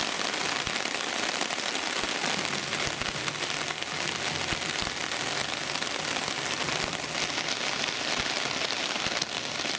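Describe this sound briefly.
Heavy storm rain falling on a tarp shelter overhead: a dense, steady patter of drops.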